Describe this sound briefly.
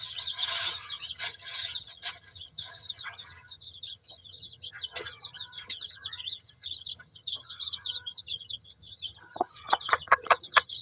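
Newly hatched native chicks peeping rapidly and without pause, high-pitched, while the mother hen clucks among them.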